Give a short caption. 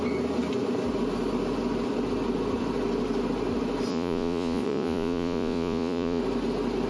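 A loud, steady mechanical hum that holds at an even pitch and level, with a few faint clicks over it.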